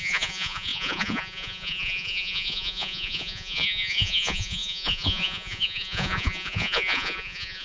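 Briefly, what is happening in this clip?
Many songbirds singing together, with constant overlapping chirps and trills.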